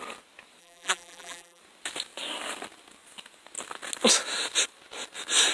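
Rustling and shuffling handling noises of bedding, with a short loud sound a little after halfway.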